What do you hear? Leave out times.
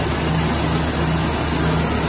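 Cook's Saw MP-32 bandsaw mill running steadily, its engine driving the band blade as it saws along a log.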